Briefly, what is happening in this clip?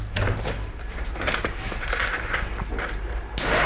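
Small clicks and taps of hands working the flexible-shaft handpiece of an Ingco rotary tool (mini grinder).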